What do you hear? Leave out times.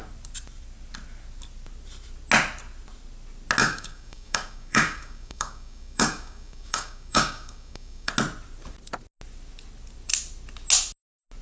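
Small plastic LEGO bricks being handled and pressed together by hand.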